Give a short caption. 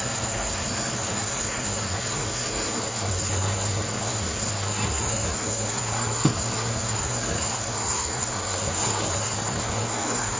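Steady high-pitched drone of insects chirring in riverside vegetation, over a soft wash of moving river water.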